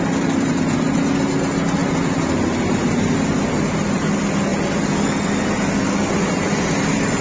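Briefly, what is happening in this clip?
Asphalt paver's diesel engine running steadily with a low hum as the machine lays asphalt.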